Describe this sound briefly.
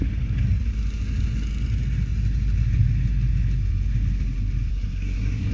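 Husaberg 300 two-stroke enduro motorcycle engine revving up and down as the bike is ridden hard over a rough dirt track, its pitch climbing in several bursts. Sharp knocks and clatter from the chassis over bumps come through early on, under a constant low rumble.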